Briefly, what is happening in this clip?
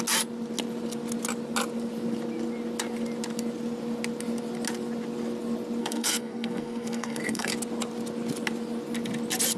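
Scattered clicks and clacks of a cordless drill-driver and plastic engine parts being handled as the fuel tank, top cover and carburetor come off a Briggs & Stratton push-mower engine, over a steady low hum.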